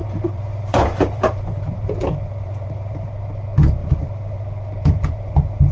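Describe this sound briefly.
Hands unwrapping and opening a sealed cardboard trading-card hobby box.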